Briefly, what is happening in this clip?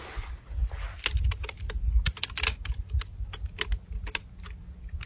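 Shock-corded aluminium pole frame of a Helinox Chair Zero camp chair being unfolded, its pole sections clicking and snapping together.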